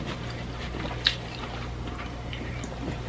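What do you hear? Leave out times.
Close-up eating sounds of a person chewing seafood-boil shrimp and lobster, with scattered wet clicks and lip smacks.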